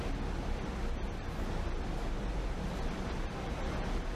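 Loud, steady roar of heavy industrial machinery: large rotating drum mills running in a crushing and screening plant, a dense, unbroken noise heavy in the low end.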